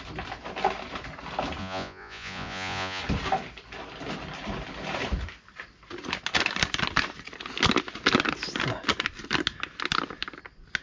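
Clear plastic parts bags crinkling and rustling as they are handled, with a few light knocks in the first half and denser crackling in the second half.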